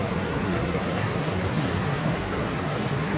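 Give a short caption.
Typhoon storm noise: a steady, even rush of wind that hardly changes in level.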